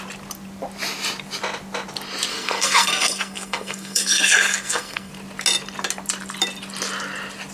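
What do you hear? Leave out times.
Knife and fork clinking and scraping on glass plates as chicken is cut and eaten, in scattered short clicks with a few louder scrapes. A faint steady hum lies underneath.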